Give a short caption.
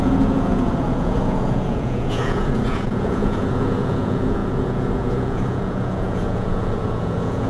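Mercedes-Benz Citaro G articulated city bus's diesel engine idling steadily while the bus stands still.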